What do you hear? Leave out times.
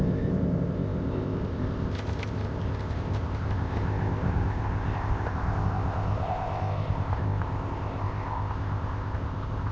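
Wind rushing over a helmet-mounted action camera's microphone while cycling, a steady low rumble.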